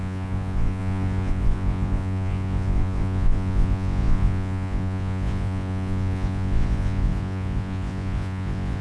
strong wind blows small pieces of ice over the ice of a frozen cove of the havel river
the city, the country & me: march 24, 2013